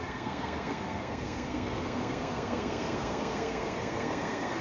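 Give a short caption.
East Rail Line electric multiple-unit train passing close by on curved track.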